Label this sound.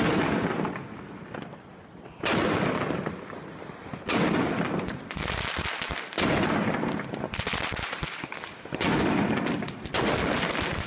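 fireworks cake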